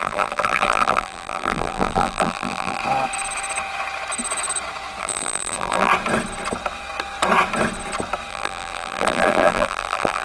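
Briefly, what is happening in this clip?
Underwater sound with a steady motor hum, as from a boat's engine heard through the water.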